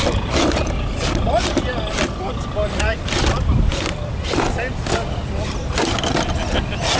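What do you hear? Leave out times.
Scale RC rock crawler working over rock, its tyres and chassis knocking and scraping on the stone in many sharp, irregular clicks.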